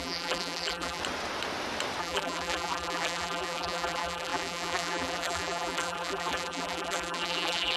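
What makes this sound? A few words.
ticking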